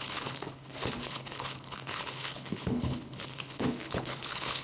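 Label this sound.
plastic wrap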